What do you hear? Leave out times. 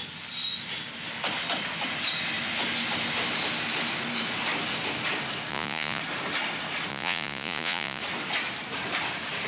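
A freight train hauled by a Pakistan Railways diesel locomotive approaches.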